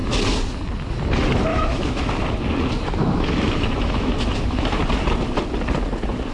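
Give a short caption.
Mountain bike riding fast down a rough dirt trail: wind rushing over the microphone, with tyre noise and a steady clatter of knocks and rattles from the bike over bumps.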